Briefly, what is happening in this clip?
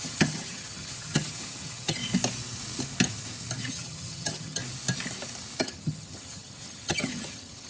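Chicken and bell peppers sizzling in a stainless steel skillet as a metal slotted spatula stirs and scrapes them, with frequent sharp clicks of the spatula against the pan.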